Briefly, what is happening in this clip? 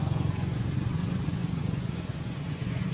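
A steady low engine rumble, like a motor vehicle running.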